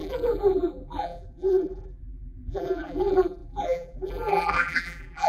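A one-year-old toddler laughing in a string of short bursts with brief pauses between them.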